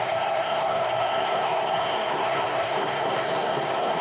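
Vacuum cleaner running steadily with an even, high whine, cleaning sanding dust off the cabinet frames.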